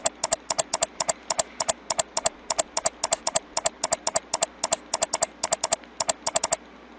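Computer mouse button clicked rapidly over and over, about four sharp clicks a second, the clicking stopping about six and a half seconds in.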